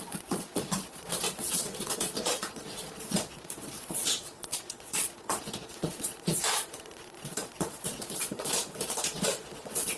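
Irregular rustling, tapping and knocking of small goods and their wrappers being handled and packed into a cardboard shipping box, with a few sharper knocks about halfway through.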